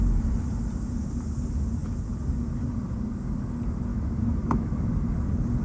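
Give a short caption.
Nissan Note e-Power's 1.2-litre three-cylinder petrol engine running at a steady speed as a generator while the car drives, with road and tyre noise underneath.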